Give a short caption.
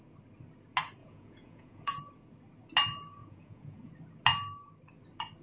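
Metal spoon clinking against a ceramic bowl as it scoops up rice porridge.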